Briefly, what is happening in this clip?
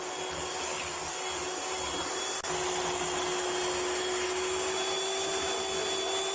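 Electric hand mixer running steadily, its beaters creaming butter and sugar for a cake in a glass bowl.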